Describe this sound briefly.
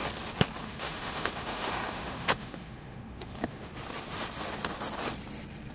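Thin plastic bag crinkling and rustling in gloved hands as it is opened, with a couple of sharp clicks.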